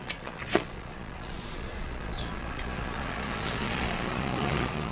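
A few sharp metallic clicks of small parts and hand tools being handled, the sharpest about half a second in, then a vehicle passing by, its noise swelling to a peak near the end and easing off.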